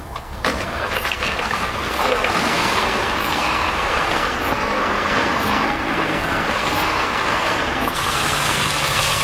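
An old car's engine starting about half a second in, then running steadily.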